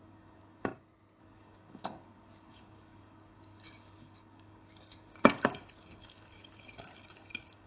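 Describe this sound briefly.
Metal spoon clinking against a glass bowl while a vinaigrette is stirred.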